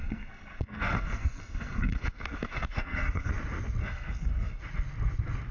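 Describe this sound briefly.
Handling noise of a camera being gripped and set in place: a run of knocks and rubbing against the housing over a low wind rumble on the microphone.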